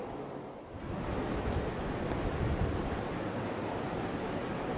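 Steady rush of river water. About a second in it turns abruptly louder and fuller as rapids with white water take over.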